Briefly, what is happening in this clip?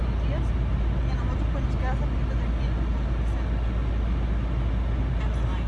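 Road noise inside a moving car's cabin: a steady low rumble of engine and tyres on wet pavement, with faint scattered ticks.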